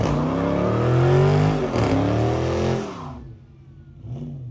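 Dodge Charger's Hemi V8 revving hard through a burnout, rear tyres spinning, the revs swinging up and down several times. About three seconds in the throttle comes off and the engine drops back to a much quieter, lower running sound.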